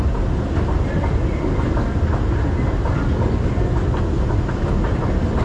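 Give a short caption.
Long MRT station escalator running: a steady low rumble from the step chain and machinery, with faint scattered clicks from the steps.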